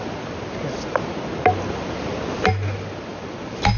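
Axe blows driving a PowerWedge plastic felling wedge into the back cut of a tree: three hard strikes about a second apart, with a couple of lighter taps, each a sharp knock with a short ring. The wedge slides further into the cut with each blow, lifting the tree toward its fall.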